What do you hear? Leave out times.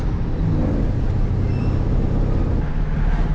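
Pickup truck driving on the road.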